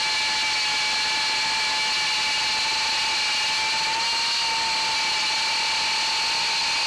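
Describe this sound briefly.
FPV quadcopter's brushless motors and propellers whining steadily in flight, heard from on board over a hiss of wind.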